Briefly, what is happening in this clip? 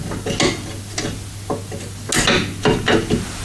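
Light metal clicks and taps of the steel sliding shims being worked by hand into place around the rear wheel cylinder on a Datsun 240Z drum brake backing plate. The clicks come at irregular intervals.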